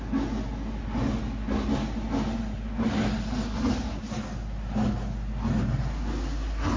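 Lightweight concrete mix pumped through a hose and pouring out of the outlet onto a heap in irregular wet surges, over a steady low hum from the pumping machine.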